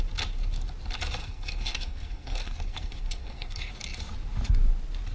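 Foil wrapper of a Panini Zenith hockey card pack being torn open and crinkled in the hands: quick, irregular crackles, with a dull knock about three-quarters of the way through.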